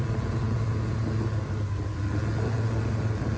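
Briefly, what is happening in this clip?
Long-tail boat engine running under way, its pitch rising and falling several times.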